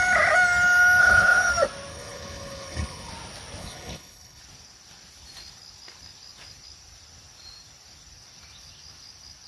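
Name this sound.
rooster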